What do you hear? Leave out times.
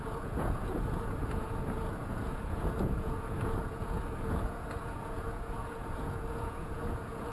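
Raleigh Talus 29er mountain bike rolling along a paved trail at a steady speed: a steady mid-pitched hum from the tyres over a low rumble of road and wind noise, with a few light knocks.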